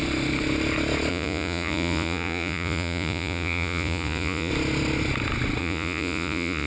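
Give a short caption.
Yamaha Raptor quad's single-cylinder engine running under way.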